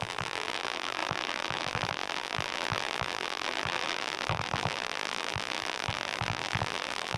Rte de L’Izoard, Arvieux, France - Arvieux en Queyras - Feu d'artifice du 14 juillet
Arvieux en Queyras
Feu d'artifice du 14 juillet
Ambiance
France métropolitaine, France, 14 July 2001, 22:30